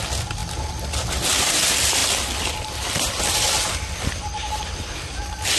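Dry leaf litter rustling and crunching in two noisy bursts about four seconds apart, with a single sharp click between them.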